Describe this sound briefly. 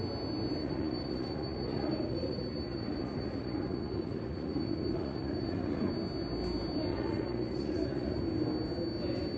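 Steady rumble of a New York City subway train running through the underground station.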